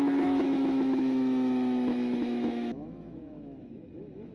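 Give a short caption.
Yamaha FZ1 sport bike's inline-four engine heard while riding: it runs loud and steady at high revs with the pitch slowly sinking.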